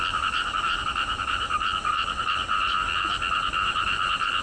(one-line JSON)
{"title": "zhuwei, Tamsui Dist., New Taipei City - Frog chirping", "date": "2012-04-19 19:45:00", "description": "Frog calls, garbage truck arrived, traffic sound\nSony PCM D50", "latitude": "25.14", "longitude": "121.46", "altitude": "4", "timezone": "Asia/Taipei"}